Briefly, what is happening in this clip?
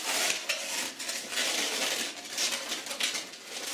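Latex 260 modelling balloon squeaking and rubbing under the fingers as a bubble is twisted off.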